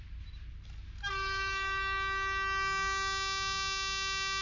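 Horn of an SU46 diesel locomotive sounding one long, steady single-tone blast, starting about a second in and lasting nearly four seconds.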